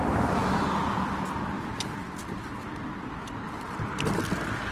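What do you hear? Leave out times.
Hard plastic wheels of a Little Tikes Cozy Coupe ride-on car rolling and rumbling over a paved path as it is pushed.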